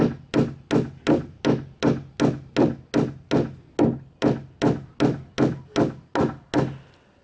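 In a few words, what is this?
hatchet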